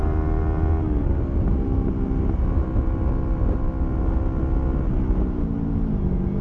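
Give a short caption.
Yamaha YZF-R25's 249 cc parallel-twin engine running under the rider.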